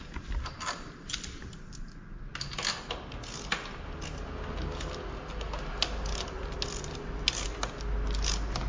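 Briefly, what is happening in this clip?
Hand tools and small metal fittings clicking and clinking as a motorcycle's handlebar parts are taken off and fitted.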